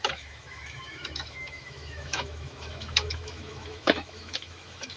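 Scattered clicks and light crackles from a clear plastic bottle and its wire hanger being handled and adjusted, the sharpest click about four seconds in, over a steady low rumble.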